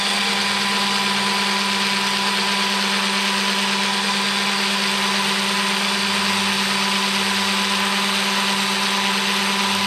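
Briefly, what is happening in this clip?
Parkside cordless angle drill running steadily under load while boring into a clamped wooden board, driven by a larger, more powerful Parkside battery that gives it more torque.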